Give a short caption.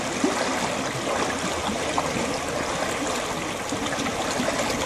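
Shallow mountain creek running over a stony, gravel bed: a steady, even rush of moving water, mostly high and hissy with little low rumble.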